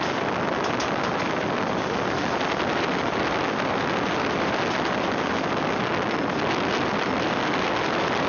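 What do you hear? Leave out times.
Loud, steady rushing of wind buffeting the microphone, with the running noise of the moving narrow-gauge train mixed into it.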